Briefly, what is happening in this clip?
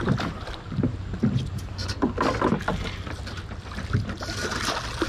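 A small boat's motor running with a steady low hum, under irregular knocks and clicks and some rushing water or wind noise.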